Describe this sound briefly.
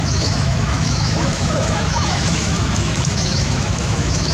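Outdoor background noise.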